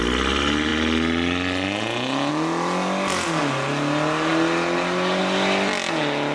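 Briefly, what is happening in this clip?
Mercedes-Benz GLC300 Coupe's 2.0-litre turbocharged four-cylinder through an iPE aftermarket exhaust in Sport mode.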